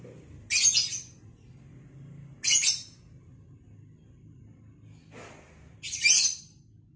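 Lovebird giving three short, loud, harsh chirping calls a couple of seconds apart, with a fainter call just before the third.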